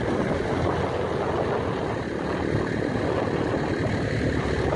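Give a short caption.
de Havilland Tiger Moth biplane's four-cylinder Gipsy Major engine and propeller running on the ground.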